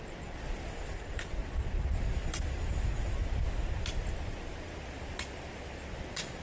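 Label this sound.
hatchet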